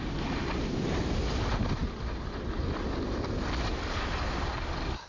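Wind buffeting a body-worn camera's microphone while skiing downhill, a loud low rumble with skis running over the snow; it stops abruptly about four and a half seconds in.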